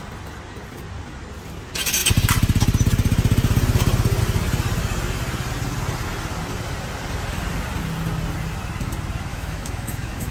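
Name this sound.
motorcycle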